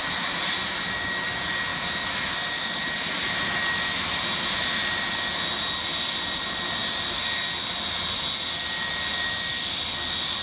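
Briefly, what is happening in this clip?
Boeing 757-200's twin jet engines at idle as it taxis in: a steady high whine with a weaker lower tone over a constant rush of jet noise.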